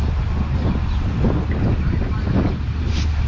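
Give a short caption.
Wind buffeting the microphone in a steady low rumble.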